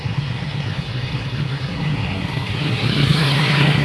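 Motorcycle engine running, getting louder about three seconds in as it approaches.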